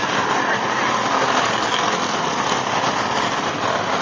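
Engines of a field of enduro race cars running on an oval track, a steady, dense wash of engine noise with no pauses.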